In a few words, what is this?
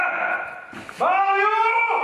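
voice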